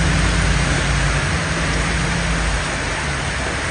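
Heavy rain falling in a steady downpour. A car drives through the wet street in the first half, and its low rumble fades out about halfway through.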